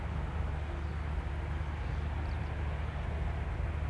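Diesel engine of a fuel tanker truck running steadily as the truck drives slowly past at a distance, a low even rumble.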